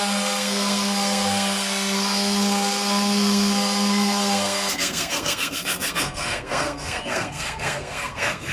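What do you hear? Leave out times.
Electric palm sanders running on plywood, sanding down wood filler, with a steady motor hum.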